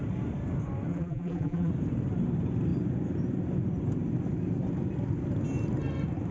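Motorcycle on the move in road traffic: a steady rush of engine and wind noise, heaviest in the low range. A brief high-pitched tone sounds about five and a half seconds in.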